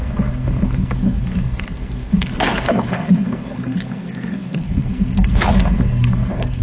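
Canoe paddle strokes splashing and dripping in the water, three of them about three seconds apart, over a steady low hum.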